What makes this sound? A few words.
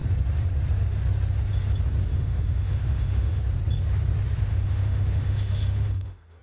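wind noise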